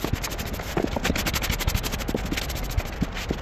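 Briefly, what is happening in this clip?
Sweeping and clearing a workbench top by hand.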